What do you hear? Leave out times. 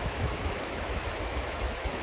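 Shallow river rapids running over rocks: a steady, even rush of water.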